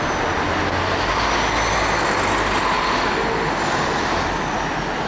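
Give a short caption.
Steady city street traffic, with vehicles passing.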